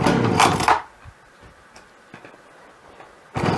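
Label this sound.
chainsaw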